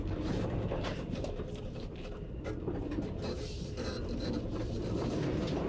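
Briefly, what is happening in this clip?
Ford Bronco with the 2.7-litre V6 driven hard in a drift over wet gravel and mud with traction control off: the engine runs loud and the tyres churn, with many small clicks of stones and grit.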